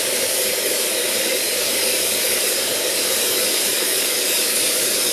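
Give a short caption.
Jet engines of a Eurofighter Typhoon (twin EJ200 turbofans) running at ground idle: a steady whine over a loud rush of exhaust.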